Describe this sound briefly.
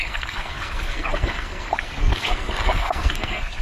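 Wet splashing and squelching as a person wades and digs with his hands through deep pond mud and shallow water, an irregular run of slaps and sloshes.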